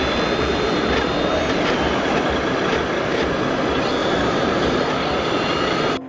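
Radio-controlled model hydraulic excavator at work: a steady mechanical noise with a thin whine over it, cutting off abruptly near the end.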